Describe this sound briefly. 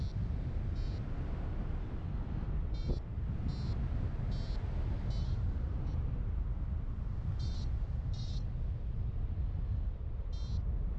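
Airflow rushing over the microphone in paraglider flight, loud and steady. Over it, a variometer gives short high beeps in irregular runs, the sign of the glider climbing in rising air.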